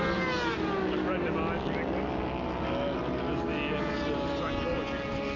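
Engine of a vehicle lapping the race circuit, its pitch sliding down as it goes past, then settling into a steadier note.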